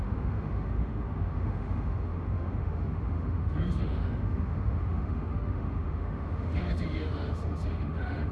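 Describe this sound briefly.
NA Mazda MX-5 Miata's four-cylinder engine with a resonator-deleted exhaust, heard from inside the cabin.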